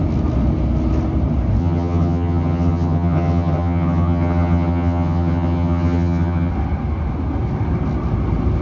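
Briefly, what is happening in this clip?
Manila LRT Line 1 light-rail train running on its elevated track, heard from inside the car: a steady, even rumble with faint whining tones above it.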